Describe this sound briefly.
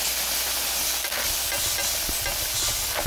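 Wok cooking over a high-flame gas wok burner: the burner's steady hiss with food sizzling in the wok.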